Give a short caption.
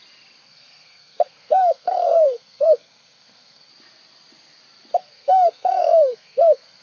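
Spotted dove cooing.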